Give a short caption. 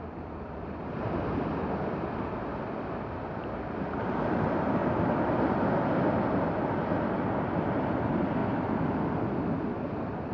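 Sea surf washing onto the shore.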